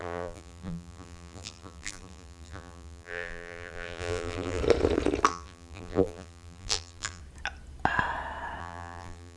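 Tea slurped from a saucer, held close to the microphone: two long sips, with sharp mouth clicks and swallows between them.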